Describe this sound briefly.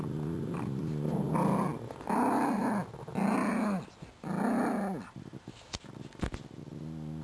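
Pugs growling in play while tugging over a plush toy: a low continuous growl.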